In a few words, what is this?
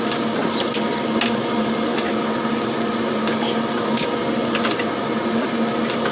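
paintbrush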